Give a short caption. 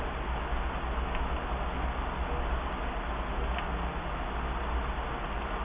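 Steady background hiss on a home screen-recording microphone.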